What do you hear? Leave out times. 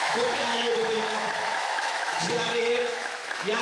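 A man's voice through a microphone in chanted, sung delivery, holding long steady notes.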